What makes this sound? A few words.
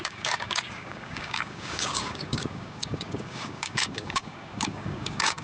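rifle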